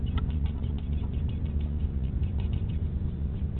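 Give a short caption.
Great tits moving about inside a nest box.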